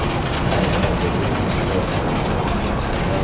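Indistinct murmur of people talking in a meeting room over a steady low rumble.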